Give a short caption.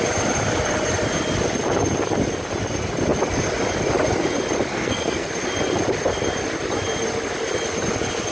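Steady rushing hum with a constant high whine from a parked Airbus A350-900 airliner and its gate equipment, with a few faint knocks.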